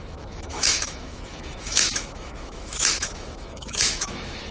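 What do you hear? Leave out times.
Scissors snipping through a thick ball of slime.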